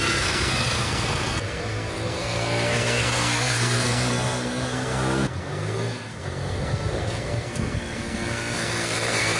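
Zontes 350 T ADV motorcycle's single-cylinder engine pulling away and riding past, its pitch rising and falling, loudest about three and a half seconds in. The sound comes in three short edited pieces and cuts off suddenly near the end.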